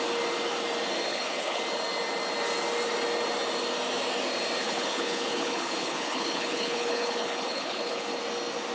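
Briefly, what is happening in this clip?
Hoover Power Scrub Deluxe FH50150 carpet washer: a few clicks.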